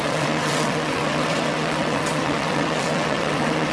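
Steady background hum and hiss of the room: an even fan-like noise with a low constant hum under it, and a couple of faint ticks.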